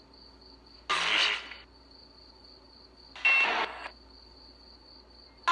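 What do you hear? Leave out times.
Spirit box sweeping through radio stations.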